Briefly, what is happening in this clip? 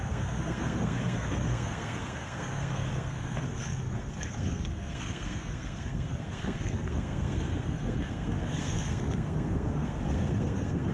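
Steady wind buffeting the microphone, with water splashing and lapping as a boat moves through choppy water.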